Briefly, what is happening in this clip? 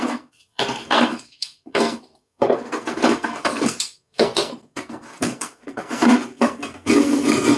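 Plastic packaging rustling and crinkling as vacuum cleaner accessories are unwrapped, with irregular clatters and knocks of hard plastic parts being handled and set down.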